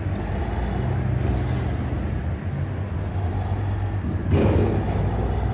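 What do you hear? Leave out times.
Caterpillar 993K wheel loader's diesel engine working under load.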